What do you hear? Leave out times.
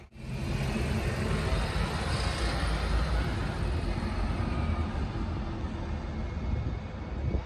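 Double-decker city bus engine and tyres passing close by over steady street traffic noise.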